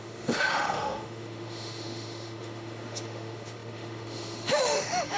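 A man gives a short, sharp snort-like sniff about half a second in. Near the end comes a brief wordless vocal sound with gliding pitch, over a steady low hum.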